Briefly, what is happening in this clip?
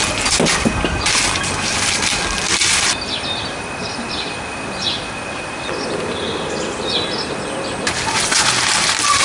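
Dry onion skins rustling and crackling in quick bursts as red onions are pulled off a hanging braid and handled.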